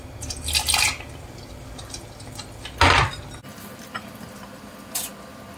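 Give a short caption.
A hand mixing flour and water into dough in a glass bowl: a few short, soft rubbing and squeezing sounds.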